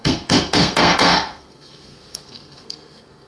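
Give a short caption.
Tack hammer driving small upholstery tacks into a wooden stool frame, tacking fabric taut in place.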